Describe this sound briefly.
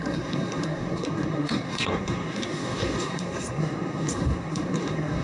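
Small clicks and taps of an M.2-to-PCIe adapter card and its metal heatsink being handled and fitted together on a rubber bench mat.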